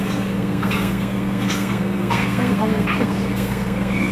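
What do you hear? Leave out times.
A steady low hum of the dining room under scattered clicks and crunches.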